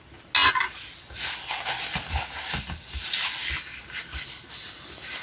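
Eating sounds from someone taking borscht from a spoon: a brief slurp at the start, a sharp click just under half a second in, then soft chewing, with another small click near the end.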